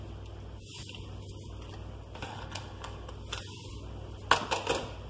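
Small yeast sachet crinkling in the hand as instant dry yeast is shaken out of it into a plastic bowl: scattered quiet crackles, with a quick cluster of sharper crackles near the end.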